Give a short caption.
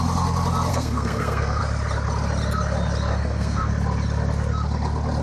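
Piggyback truck-mounted forklift's engine running, its speed changing a few times as the forklift manoeuvres.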